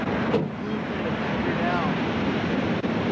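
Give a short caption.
Steady rushing roar of breaking surf mixed with wind on the microphone.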